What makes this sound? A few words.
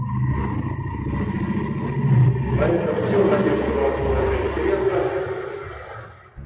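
motorcycle engine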